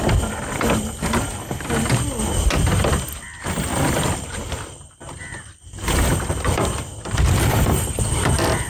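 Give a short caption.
Footsteps on the loose wooden planks of a jetty and raft: irregular thuds and knocks.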